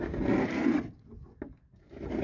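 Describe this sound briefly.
Metal putty-knife paint scraper pushed along a weathered wooden garage door, scraping off flaking white paint.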